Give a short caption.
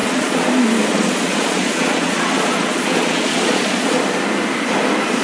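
Steady, loud whirring noise of running factory machinery and fans.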